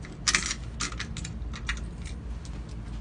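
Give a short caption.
Keys jangling with many irregular metallic clicks and rattles as a key is worked into a front-door deadbolt.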